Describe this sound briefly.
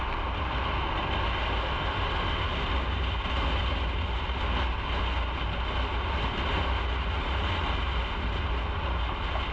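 Motorcycle riding at speed, its engine and road noise under heavy wind rush on the microphone.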